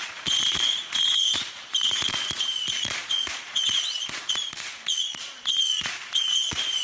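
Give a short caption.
A barrage of fireworks: rapid, overlapping crackling bangs mixed with a steady high whistle.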